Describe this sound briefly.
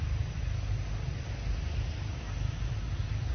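Steady low rumble of outdoor background noise.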